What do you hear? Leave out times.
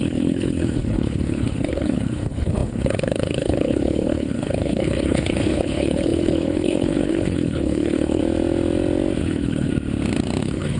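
Yamaha TT-R125's single-cylinder four-stroke engine running while being ridden, its pitch rising and falling as the throttle opens and closes. A few knocks and rattles come through from the bike over the rough trail.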